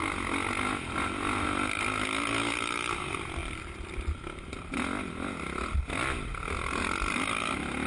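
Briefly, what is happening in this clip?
Motocross dirt bike engine revving up and falling back over and over as the rider accelerates and slows through the turns, heard close up from a helmet camera with wind noise.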